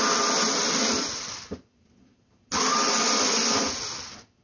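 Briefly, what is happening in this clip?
Cordless drill/driver backing out wood screws from a grand piano lid's hinge.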